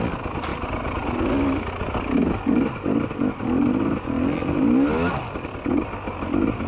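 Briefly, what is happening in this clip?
Two-stroke 300 cc enduro motorcycle engine heard on board, revving up and down continuously as the bike is ridden over a rough trail.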